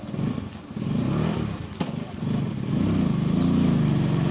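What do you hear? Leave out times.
A small motorcycle engine running as the bike is ridden along.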